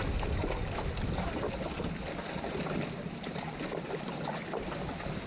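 Wind buffeting the microphone over small waves lapping against a rocky shoreline, with scattered faint clicks.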